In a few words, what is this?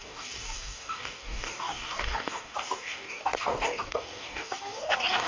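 chicken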